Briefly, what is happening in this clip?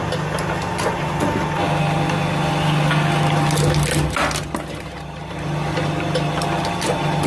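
Small twin-shaft shredder running with a steady mechanical hum while its steel cutting discs chew a stretchy rubber toy figure.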